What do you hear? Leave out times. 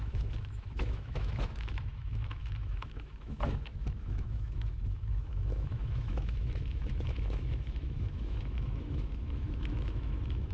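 Mountain bike descending a rough trail: wind buffeting the microphone makes a constant low rumble, and rapid clicks and knocks come from the bike rattling over stones.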